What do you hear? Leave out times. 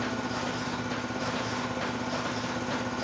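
Centrifuge spinning a batch of oiled screws to throw off the oil: a steady motor hum over a dense, fast rattle.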